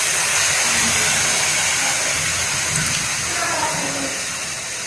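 Steam hissing out of a pressure cooker's vent while its weight is held up with a ladle, releasing the built-up pressure after cooking. The hiss fades steadily as the pressure drops.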